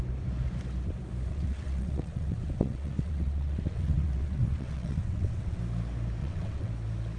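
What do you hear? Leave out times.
A small motor boat's engine runs at low speed as a steady low drone.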